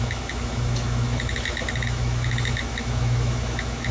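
iPod touch date-picker wheel ticking as it is scrolled through the days, faint clicks coming singly and in quick runs of several.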